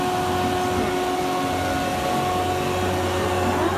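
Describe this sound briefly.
S25-4 four-sided planer-moulder running idle with no timber fed, its cutter spindle turning: a steady machine hum with several fixed tones and an unchanging level.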